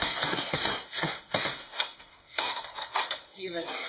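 A rapid run of clicks and pops from toy guns being fired, thinning to single shots about half a second apart. A voice sounds near the end.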